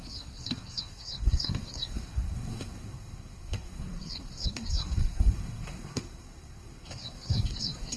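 A bird calling in three quick runs of short, high, sharp notes, about three or four notes a second, with low thumps on the microphone in between.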